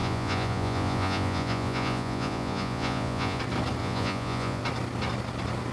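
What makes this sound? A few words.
ticking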